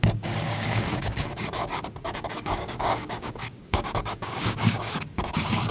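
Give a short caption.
Charcoal drawing on paper: faint, irregular scratching and rubbing strokes in quick succession, broken by many brief pauses.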